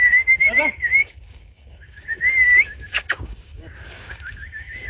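A person whistling a long, slightly wavering note, broken off and taken up again three times, as a signal to the hunting dog. Two sharp clicks come about three seconds in.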